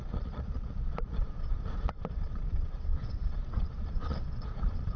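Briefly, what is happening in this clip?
Spinning reel being cranked to bring in a hooked fish, its handle clicking over a low rumble of handling against the body-worn camera.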